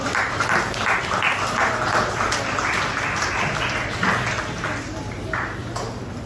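A small audience applauding, with separate sharp claps at first that merge into a denser patter and die away near the end.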